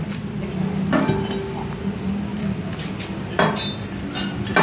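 Heavy steel brake drum and hub clanking as it is pulled off a truck's rear axle spindle and set down: three metallic clanks with a short ring, the loudest near the end.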